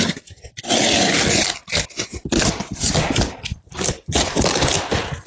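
Cardboard shipping box being opened by hand: packing tape ripping and cardboard flaps scraping in a series of short noisy bursts, the longest about half a second in.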